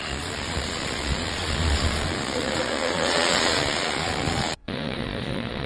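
Severe thunderstorm wind and heavy rain making a loud, steady rushing noise. About five seconds in it cuts suddenly to another stretch of the same kind of storm noise, with a faint steady hum under it.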